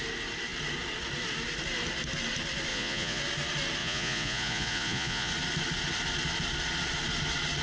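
Electric drill running steadily under load, its bit boring into an aluminium block clamped in a vise and throwing off curled chips.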